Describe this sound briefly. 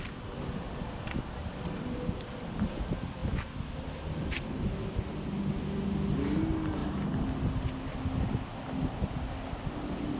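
Wind buffeting the microphone on a walk outdoors, with leaves rustling.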